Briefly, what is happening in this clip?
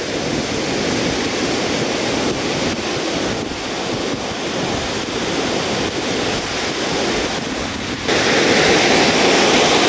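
Ocean surf washing onto the beach, with wind on the microphone.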